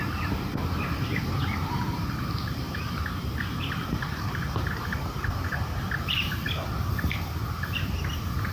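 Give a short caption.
Small birds chirping in short, scattered calls.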